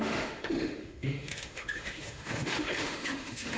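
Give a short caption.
Birds chirping over a steady high-pitched background tone.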